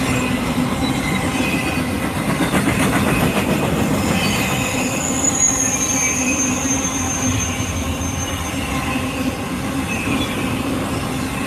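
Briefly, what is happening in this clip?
Bilevel stainless-steel passenger train cars rolling steadily past close by, a continuous rumble with wheels squealing.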